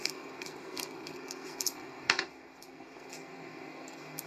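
Wooden spatula stirring sticky sauced Manchurian balls in a non-stick pan, with light clicks and scrapes against the pan and one sharp knock a little over two seconds in.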